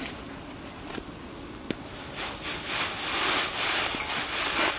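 A few light clicks, then from about two seconds in a rustling, crackling noise that swells and falls. It fits dry forest leaves and litter being disturbed as the snakes are handled and lowered to the ground.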